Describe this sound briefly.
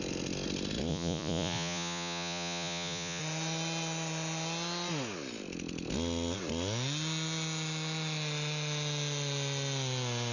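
Stihl two-stroke chainsaw at full throttle cutting into a large tree trunk to fell it. The engine pitch sags as the chain bites into the wood, and it drops off and comes back up several times as the throttle is let off and squeezed again.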